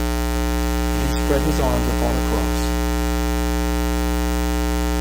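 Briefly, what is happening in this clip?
Steady electrical mains hum with many overtones.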